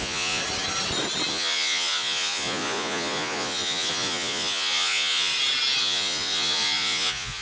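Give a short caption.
Electric angle grinder with a sanding disc grinding and polishing a steel knife blade forged from leaf spring, the motor's whine wavering in pitch as the disc is pressed onto the steel.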